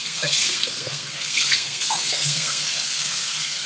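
Bathroom tap running warm water into a sink, with uneven splashing as a washcloth is held under the stream.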